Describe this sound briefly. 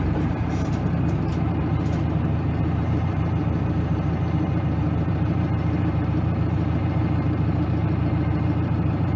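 Farm tractor's diesel engine running steadily, heard from inside the cab.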